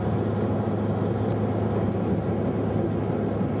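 Steady drone of a turboprop airliner heard from inside the cabin: an even, low propeller and engine hum over rushing air.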